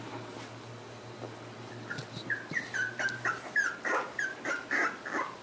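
Very young corgi puppies crying: from about two seconds in, a run of short, high-pitched cries, each dropping in pitch, coming two or three a second.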